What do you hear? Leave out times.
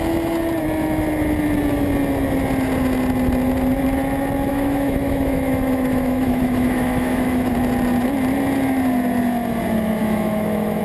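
Motorcycle engine heard from a camera mounted on the bike at track speed, over a steady rush of wind.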